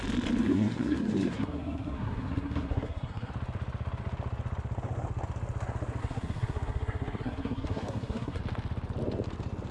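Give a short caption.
Dirt bike engines revving, rising and falling in pitch.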